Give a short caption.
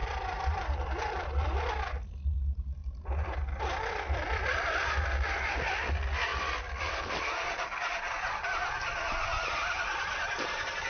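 RC4WD Trail Finder 2 scale crawler's electric motor and gearbox whining. The whine wavers in pitch with the throttle and cuts out briefly several times as the truck stops and starts. Under it runs a low rumble.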